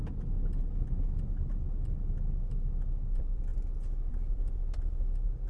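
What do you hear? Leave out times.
Steady road and engine rumble inside a moving car's cabin.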